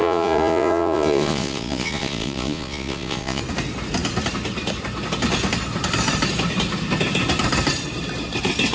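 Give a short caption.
Diesel locomotive of a CSX geometry train sounding its multi-chime air horn for a grade crossing as it approaches: a long blast, a short one.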